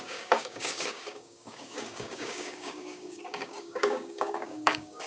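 Hands handling a small thermostat circuit board and its wires against a foam box, making faint scattered clicks, taps and rustles.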